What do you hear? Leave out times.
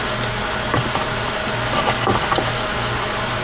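A handful of light, sharp clicks and taps from a Shimano TLD 10 lever drag reel as its side plate is seated on the frame and the spool is turned to mesh the gears, over a steady low hum.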